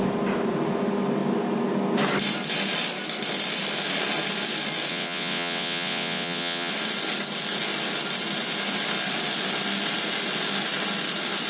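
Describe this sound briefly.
Wire-feed MIG welder arc hissing and crackling steadily in two long runs.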